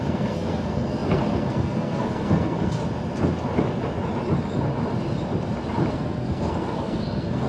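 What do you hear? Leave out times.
ER9T electric multiple unit running at speed, heard from inside the carriage: a steady rumble of wheels on the track, with scattered clacks as the wheels pass over rail joints.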